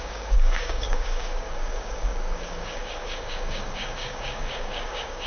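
Steady high-pitched insect trill of crickets. There is a dull thump about half a second in, and from about halfway a rhythmic run of short crisp clicks, about five a second.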